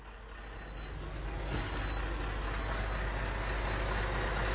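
A heavy diesel machine's engine running steadily, slowly getting louder, while its reversing alarm gives short high beeps about once a second.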